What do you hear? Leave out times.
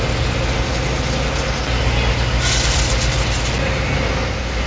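Fishing boat's engine running with a steady low drone.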